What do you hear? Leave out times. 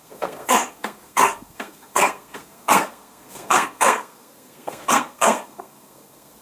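A man's short, forceful breath expulsions in karate Ibuki breathing (the 'Haku' phase).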